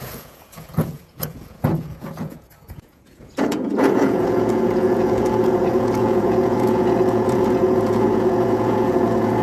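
A mini lift's electric hoist motor starts suddenly about three seconds in and runs steadily with a hum as it winds up a wheelbarrow load of sand hung on chains. Before it starts there are a few scattered knocks and clanks.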